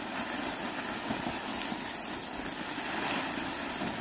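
Water from a garden hose spraying and splashing onto black plastic mulch and into a furrow, a steady hiss, with a steady motor hum underneath.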